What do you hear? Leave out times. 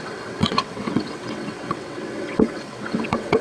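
Water sounds heard through an underwater camera.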